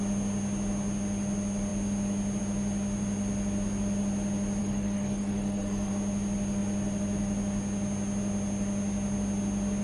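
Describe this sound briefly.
Steady electrical mains hum from the recording chain, with a thin high-pitched whine over it, unchanging throughout.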